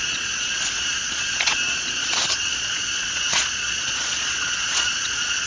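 Steady chorus of insects, several high tones held without a break, with footsteps through grass and brush roughly once a second.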